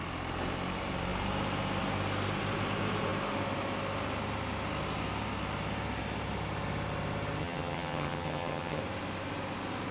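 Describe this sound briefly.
Diesel engines of a farm tractor and a motorhome running under load as the tractor tows the motorhome out of soft mud.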